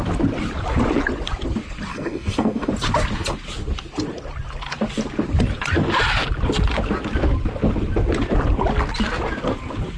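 Sea water lapping and slapping against a fishing boat's hull over a steady low rumble of wind on the microphone, with scattered irregular clicks. There is a louder rush of water about five and a half seconds in.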